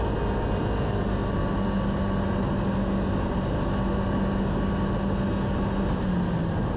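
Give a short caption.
Kawasaki Teryx KRX side-by-side's parallel-twin engine running at a steady drone under a rushing noise.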